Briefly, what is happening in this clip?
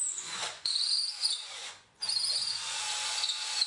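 Cordless drill boring a hole into a wooden screwdriver handle.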